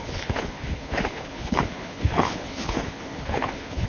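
Footsteps of a person walking at an easy pace on a gravel path, about one step every 0.6 seconds.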